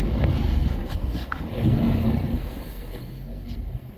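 Howler monkeys roaring in the trees: a deep, rough roar that swells, is loudest about two seconds in, then eases off.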